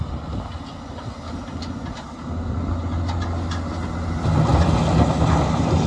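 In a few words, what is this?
wheel loader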